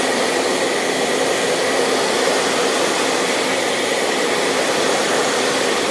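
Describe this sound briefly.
Hand-held hair dryer running steadily on hot, blowing air into the rear vent grille of an LCD TV to warm its power-supply board.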